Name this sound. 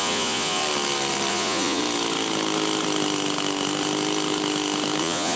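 model aircraft engine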